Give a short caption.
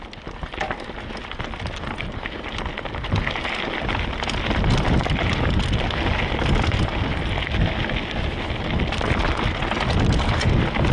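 Trek Remedy 9 mountain bike ridden fast over a rocky, gravelly trail: tyres crunching over loose stones, with rattles and knocks from the bike over bumps. Wind rumbles on the camera microphone throughout.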